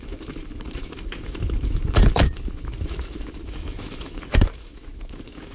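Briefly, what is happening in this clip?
Mountain bike rattling down a rocky trail: tyres crunching over loose stones while the bike clatters.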